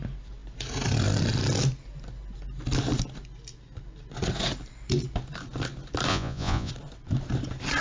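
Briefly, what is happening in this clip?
Cardboard case scraping and rubbing against tightly packed sealed card boxes as it is shaken and worked loose, with many small knocks.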